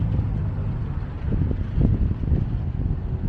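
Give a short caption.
Town street ambience.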